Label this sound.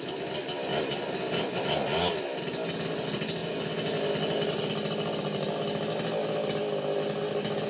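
chainsaw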